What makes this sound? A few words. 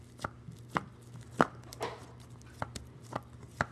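slime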